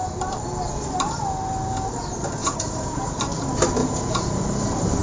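Irregular light metallic clicks and ticks of a hand tap and tap wrench being turned to cut a new 6.0 thread in the air-screw bore of a Suzuki Smash 115 carburetor.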